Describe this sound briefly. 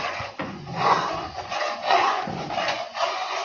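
Metal spoon stirring thick oats porridge in an aluminium pot, scraping and rubbing against the bottom and sides in an uneven run of strokes with small knocks.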